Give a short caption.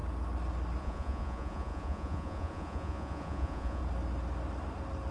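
A tugboat's 450-horsepower engines running at a constant speed.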